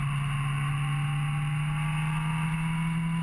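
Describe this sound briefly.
Suzuki GSR600's inline-four engine running at a steady cruising speed, heard close up from a camera on the bike, with wind and road rush. The engine pitch holds nearly even.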